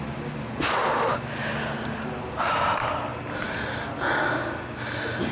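A person breathing hard from exertion mid-workout: three loud, sharp exhales, each about half a second long, roughly a second and a half apart.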